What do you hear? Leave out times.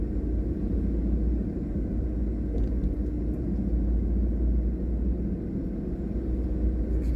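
Steady low rumble of a car's engine and tyres on the road, heard from inside the moving car, with a faint steady hum over it.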